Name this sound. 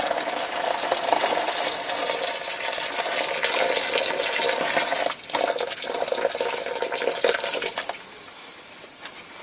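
pouring water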